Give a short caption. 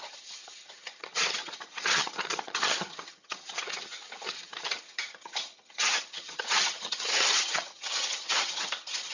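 Paper packaging crinkling and rustling as a garment is pulled out of a brown paper mailer and its wrapping.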